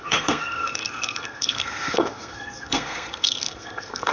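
Raw eggs being cracked for sausage mince: a few short sharp knocks of shell, with a faint high drawn-out call about half a second in.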